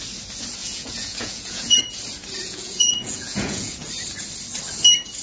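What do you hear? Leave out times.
Servo-driven quadruped spider robot walking on a ceramic tile floor: its plastic feet tap and click on the tiles at irregular intervals, some taps with a brief high ring, over a steady hiss.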